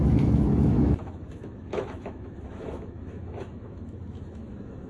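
Steady, loud low rumble of a walk-in freezer's refrigeration fans, which stops abruptly about a second in. A quieter background follows with a few light knocks and clicks.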